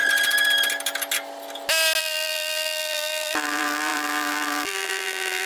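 Portable bandsaw mill running as its band blade cuts through a cedar pole: a steady whining hum, with fast clicking over the first second or so. The hum comes in short pieces, its pitch jumping to a new level every second or two.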